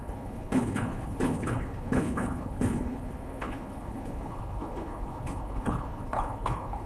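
Sharp metallic clicks and clunks from assembly-line handling tooling and fixtures, about ten in two clusters, over a steady low hum of the factory hall.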